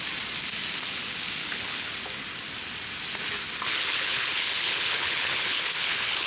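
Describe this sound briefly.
Meat sizzling and frying in a hot steel disc pan over a wood fire: a steady, hissing sizzle with occasional clicks and scrapes of the spatula and knife.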